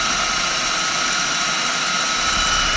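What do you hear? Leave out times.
Cordless drill running steadily under load with a steady whine, its bit boring through the cast-iron wall of a Case diesel engine block.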